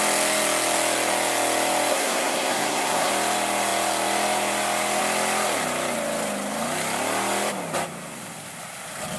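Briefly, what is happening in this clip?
Lifted mud-bog pickup on tractor tires running at full throttle through deep mud, its engine revving high and steady for long stretches.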